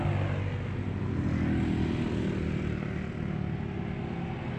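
A car engine running steadily, heard close to the open engine bay.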